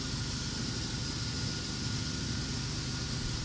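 Plastic pelletizing line machinery running steadily: a constant low hum with a faint steady high whine.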